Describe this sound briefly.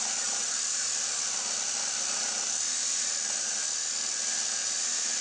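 DeWalt abrasive chop saw running steadily while its cut-off wheel grinds through thick-walled steel gas pipe. It keeps up a constant whine and grinding hiss.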